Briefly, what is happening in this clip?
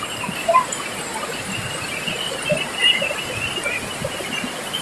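Rushing white water pouring over a wide, low rocky cascade: a steady rush. Many short, high chirps and squeaks are scattered over it.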